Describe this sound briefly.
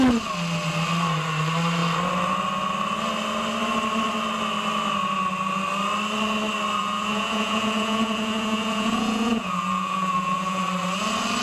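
Eachine Wizard X220 racing quadcopter's brushless motors and propellers whining, picked up by its onboard camera, the pitch rising and falling with the throttle.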